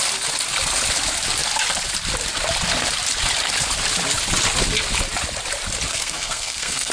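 Dense mass of netted fish thrashing in shallow pond water, with hands scooping them out: a steady spatter of many small splashes.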